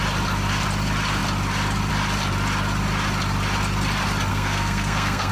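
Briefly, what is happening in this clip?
Tractor engine running steadily while towing a New Holland small square baler, with a steady whine from the drive and the baler's mechanism knocking in an even, repeating rhythm.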